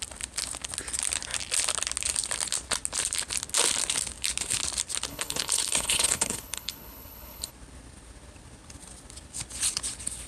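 Shiny sticker-pack wrapper crinkling and tearing as it is pulled open by hand. The loudest crackle comes about four seconds in. The crinkling stops about two-thirds of the way through, leaving only faint handling clicks.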